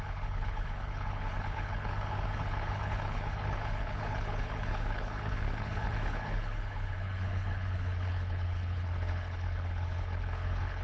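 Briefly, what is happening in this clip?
Onboard sound of a racing kart's engine running hard, its note rising and falling as it speeds up on straights and slows for corners, with a steady rushing noise over it.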